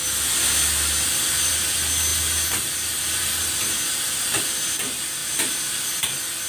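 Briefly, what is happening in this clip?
A few sharp metallic knocks.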